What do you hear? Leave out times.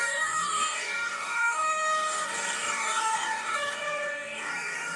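Several emergency vehicles' two-tone sirens sounding at once, each stepping back and forth between two pitches so that the tones overlap.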